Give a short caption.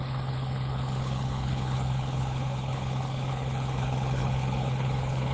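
Sonalika DI 745 tractor's diesel engine running steadily as it pulls a fully loaded trolley slowly forward.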